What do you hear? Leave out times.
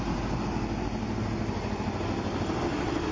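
Small narrow-gauge diesel locomotive running steadily as it hauls a train of open passenger cars past.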